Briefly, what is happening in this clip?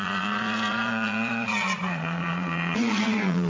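Rally hatchbacks at speed on a tarmac special stage, their engines running hard.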